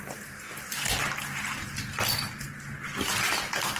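Hands squishing and pulling sticky slime studded with beads and sprinkles in a foil tray: a few short, soft squelches about a second apart.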